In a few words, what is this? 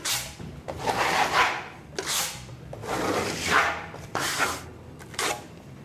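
trowel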